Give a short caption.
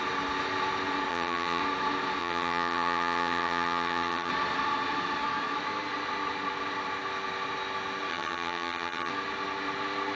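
Honda VFR400 NC30's V4 engine running at a steady speed under wind rush as the motorcycle rides along.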